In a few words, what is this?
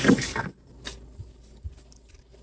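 chewing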